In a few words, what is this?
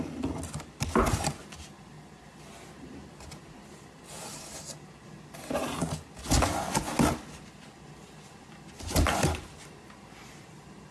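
cardboard scratching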